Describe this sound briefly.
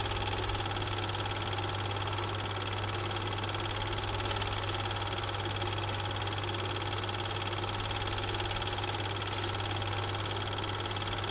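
Steady mechanical hum with a fixed low drone and a hiss, unchanging throughout: a Super 8 film projector running.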